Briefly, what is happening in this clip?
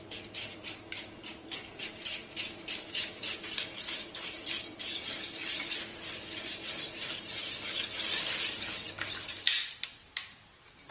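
A wire whisk beating flan custard in a bowl, its tines clinking rapidly against the bowl.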